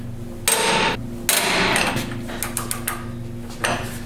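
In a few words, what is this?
hammer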